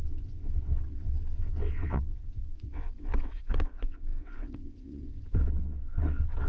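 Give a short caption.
Underwater water noise on a speargun-mounted action camera: a steady low rumble of water moving past as the spearfisherman swims, with scattered sharp knocks throughout.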